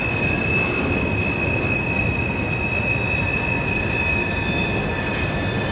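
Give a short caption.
Freight cars of a manifest train rolling past on a curve: a steady rumble of wheels on rail with high-pitched flange squeal from wheels grinding against the rail. Several squealing tones are held at once.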